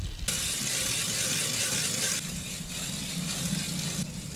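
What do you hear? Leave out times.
Hand-cranked ice auger drilling a hole in lake ice.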